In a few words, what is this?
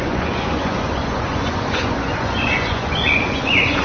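bird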